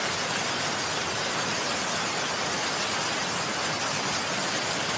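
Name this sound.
rain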